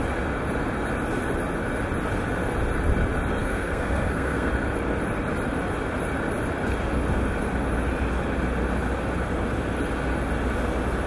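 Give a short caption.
Steady mechanical rumble of a ship loader's conveyor with iron ore pouring from its spout into a ship's hold, with a few short louder bumps in the later part.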